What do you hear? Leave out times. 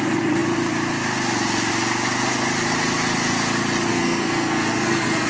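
Arctic Cat 700 H1 ATV's single-cylinder four-stroke engine running and revving up and down as it drives through a mud hole, growing steadily louder as it approaches.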